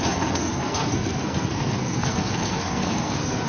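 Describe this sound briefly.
Ride-on kiddie train running along its small track with a steady rumble.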